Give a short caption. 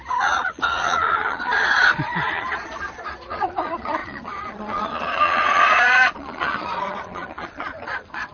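A flock of chickens clucking and calling around food, with roosters crowing among them.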